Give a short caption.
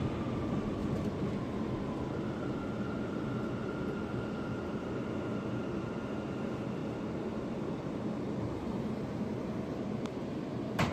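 R179 subway car running on the rails as it pulls into a station, heard from inside the car: a steady rumble with a thin high whine that slowly falls.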